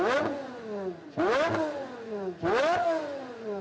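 Pagani Huayra La Monza Lisa's V12 with titanium exhaust being free-revved while stationary. It gives three sharp blips about a second and a quarter apart, each snapping up in pitch and sliding slowly back down, with a fourth starting at the very end.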